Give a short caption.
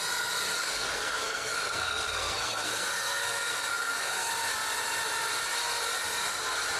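Handheld electric circular saw ripping lengthwise along a long wooden plank, running steadily under load with a continuous high whine.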